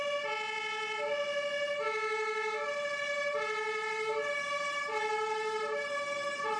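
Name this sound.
fire engine siren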